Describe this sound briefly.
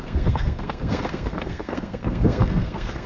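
Running footsteps on a tarmac path, heard from a runner carrying the camera.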